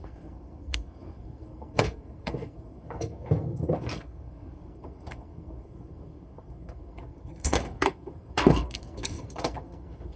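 Scattered clicks, knocks and rattles of a turntable's power cord and cables being handled and plugged in. The loudest knocks come around eight and nine seconds in.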